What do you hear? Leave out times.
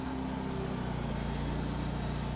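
Wood-Mizer portable band sawmill running, its engine and band blade going steadily while it saws boards from cants.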